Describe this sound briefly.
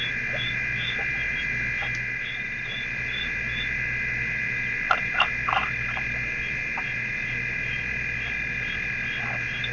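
Night chorus of frogs.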